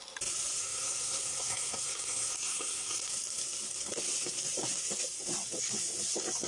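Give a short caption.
Pork cubes frying in an aluminium pot, sizzling and crackling in their own fat.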